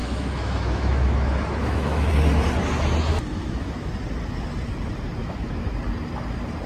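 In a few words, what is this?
traffic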